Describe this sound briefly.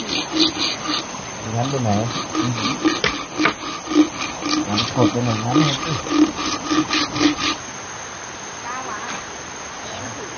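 Digging tool jabbing and scraping into wet, muddy soil to dig a post hole for a bamboo post.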